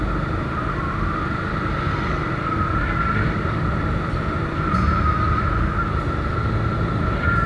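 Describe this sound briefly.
Steady rumble of a vehicle riding along a street, with a steady mid-pitched whine over it.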